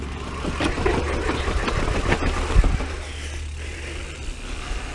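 Mountain bike rolling down a steep paved path: a steady low tyre rumble, with the bike rattling and knocking over bumps between about one and three seconds in, the hardest knock a little under three seconds in.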